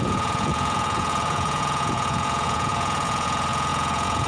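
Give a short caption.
A small engine running steadily on the boat: a constant high hum over a low rumble.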